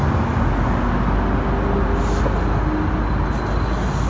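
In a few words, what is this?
traffic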